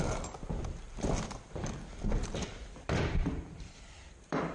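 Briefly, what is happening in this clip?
Metal keys and tools clinking, with irregular knocks from someone moving about and handling a door.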